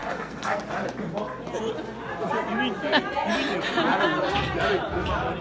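Indistinct chatter of several people talking at once in a room, with a low rumble near the end.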